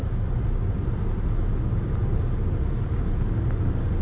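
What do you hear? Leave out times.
Car driving at highway speed.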